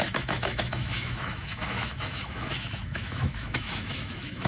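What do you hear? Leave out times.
Nitrile-gloved hands rubbing against a short beard.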